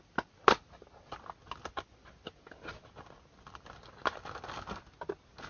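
Hands opening a small cardboard box, with scattered light taps and scrapes and one sharper click just under half a second in. Toward the end a plastic bag of small parts is handled, crinkling more steadily.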